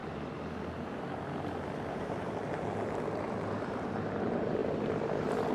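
Car tyres rattling over paving stones as a car drives past, a steady rumble that grows louder and is loudest about four and a half seconds in.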